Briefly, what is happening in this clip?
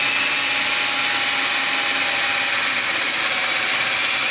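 Makita drill running a wire brush wheel against a steel wheel hub face, scrubbing off surface rust so the new brake disc can seat flat. The motor runs at a steady, even whine with the brush scraping throughout.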